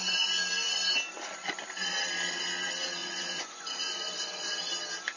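Handheld drill spinning a wire wheel against a stamped-steel transmission pan, stripping off old gasket material. The motor's whine holds steady, dipping briefly a few times.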